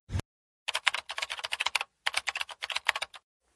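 Computer keyboard keys clicking in rapid typing, in two or three short runs of clatter with brief pauses between.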